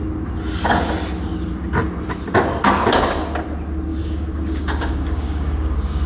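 Paper drywall tape handled and pressed onto a wall seam by hand: a short rustle, then a cluster of sharp taps and rustles between about two and three seconds in, over a steady low hum.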